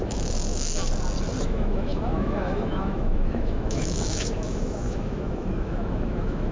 Magnet stone sellers. Piazza della Rotonda/Via del Seminario. Rom - Magnet stone sellers. Rom
Magnet stone sellers while they throw magnet stones in the air.
Rome, Italy, 6 May 2012